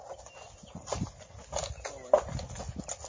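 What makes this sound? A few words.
footsteps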